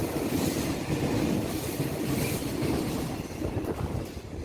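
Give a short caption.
Diesel-hauled freight train of tank wagons passing through at speed.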